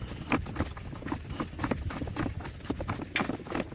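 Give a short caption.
Irregular clicks and knocks of a hand working the plastic air-filter cover on a standby generator's engine as it is unfastened and lifted off, over a low steady rumble.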